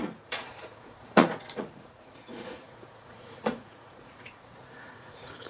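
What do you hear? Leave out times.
Eating utensils, a metal spoon and chopsticks, clinking against ceramic bowls: a scattering of short, sharp clinks.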